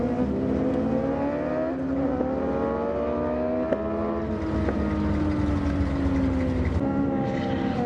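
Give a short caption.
Drag-racing motorcycle engines.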